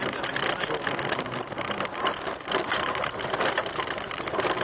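Opel Astra GSi rally car heard from inside the cabin, driving at speed: engine and road noise, with many short sharp ticks and rattles.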